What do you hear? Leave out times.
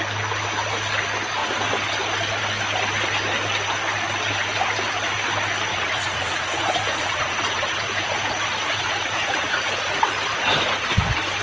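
Shallow, rocky forest creek running: a steady rush and trickle of water over stones.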